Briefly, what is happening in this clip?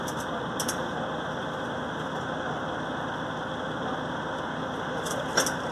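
A steady mechanical running noise with scattered sharp metallic clinks as firefighters work hydraulic rescue tools against the wrecked car.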